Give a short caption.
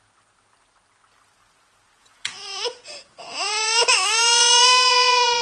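A single sharp click.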